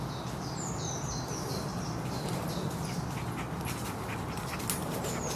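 A dog panting steadily close by, with a few short falling bird chirps in the background.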